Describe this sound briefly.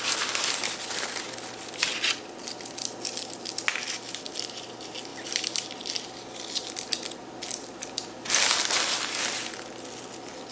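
Crinkly wrapping being handled, crinkling and crackling.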